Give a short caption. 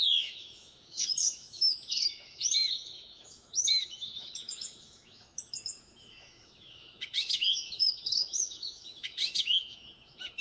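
House finches chirping and singing: a steady run of short, high warbled phrases with brief gaps between them.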